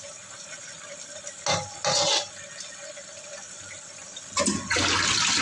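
A couple of sharp knocks of kitchenware, then about five seconds in, water from a kitchen tap starts running with a steady rush.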